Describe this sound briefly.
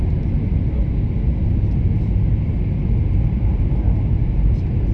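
Cabin noise of a Taiwan High Speed Rail 700T train running at high speed: a steady low rumble with a faint steady high whine over it and scattered faint ticks.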